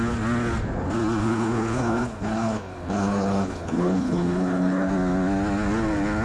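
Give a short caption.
Enduro dirt bike engine under way, its note rising and falling with the throttle.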